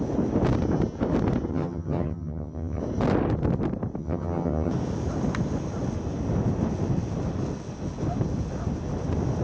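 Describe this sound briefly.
Wind buffeting the microphone in uneven gusts, with a few sharp clicks.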